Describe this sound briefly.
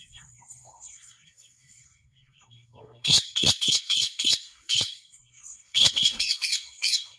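Indian ringneck parakeets screeching in fast runs of sharp, high repeated calls.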